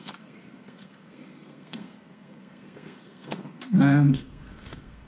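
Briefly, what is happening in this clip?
Knocks and rubbing from hands working insulation into a sheet-metal toaster-oven shell, with bursts of muttered voice.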